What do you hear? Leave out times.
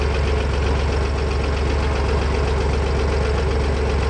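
Fendt Farmer 2 DE vintage tractor's diesel engine running steadily while the tractor is driven, heard from the driver's seat.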